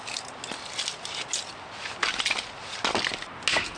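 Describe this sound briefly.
Firewood being split into kindling on a wooden chopping block: an irregular run of sharp wooden knocks and cracks.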